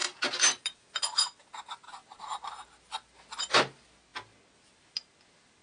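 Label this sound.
metal parts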